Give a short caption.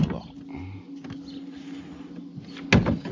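Plastic hatch cover of a fishing kayak's pedal-drive well being handled and pressed shut: a handful of hollow plastic knocks and rattles.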